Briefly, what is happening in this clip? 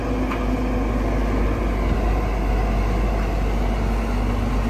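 Steady heavy-engine running sound of the RC construction machines.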